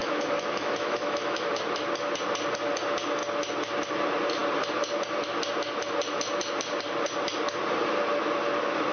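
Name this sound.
hammer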